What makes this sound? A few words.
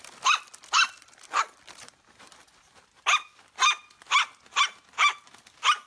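dog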